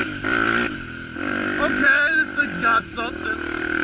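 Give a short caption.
A 250cc four-stroke dirt bike engine being ridden, its revs climbing and dropping as the rider accelerates and shifts.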